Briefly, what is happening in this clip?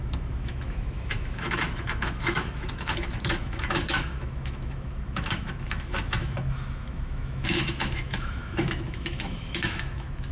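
Irregular metallic clicks and clinks as a KF25 clamp and a corrugated stainless steel bellows hose are handled and fitted onto a vacuum port. A steady low hum runs underneath.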